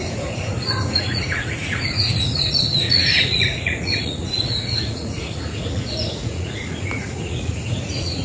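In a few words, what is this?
bird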